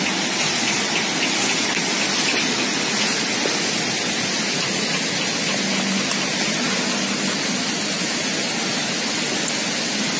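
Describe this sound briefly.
Steady outdoor hiss.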